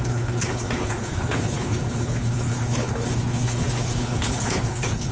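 Motorized ice cream trike's engine idling steadily, a loud low hum with a fast flutter.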